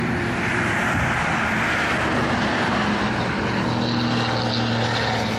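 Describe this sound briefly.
A motor vehicle's engine running steadily.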